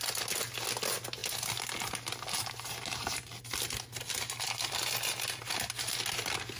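Paper gift wrapping and packaging being handled and unwrapped: continuous crinkling and rustling with many small sharp crackles.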